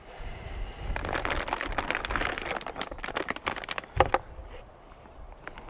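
Clear plastic fish-shipping bag crinkling and rustling as it is handled and lifted out of its foam-lined box, a dense crackle that is loudest through the first half and then fades.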